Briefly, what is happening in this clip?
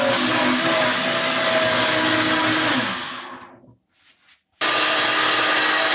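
Countertop blender motor running with a jar of thick cake batter. It runs in two short pulses whose pitch falls as each winds down.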